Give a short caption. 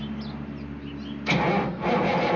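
1982 Kenworth K100's diesel engine, its exhaust removed, cranked and catching.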